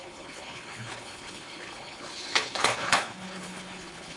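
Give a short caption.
Cookware clanking as a cooking pan and its lid are handled.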